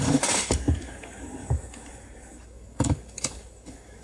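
Handling noises: a cluster of short clicks and rustles in the first second, then a couple of sharper knocks about three seconds in.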